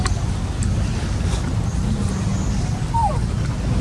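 Monkeys grooming over a steady low outdoor rumble, with a few faint clicks and one short high squeak about three seconds in.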